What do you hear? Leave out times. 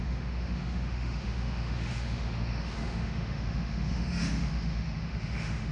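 Engine and road noise heard from inside a moving vehicle: a steady low rumble.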